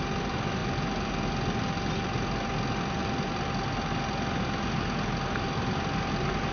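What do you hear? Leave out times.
Steady mechanical drone with a constant whine, from machinery running at a parked Boeing 767.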